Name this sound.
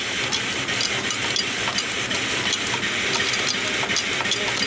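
coin press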